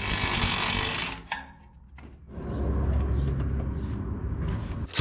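A power tool running in two spells during suspension work: first a bright, hissy burst about a second long, then a lower, steadier run of about two seconds, with a sharp click near the end.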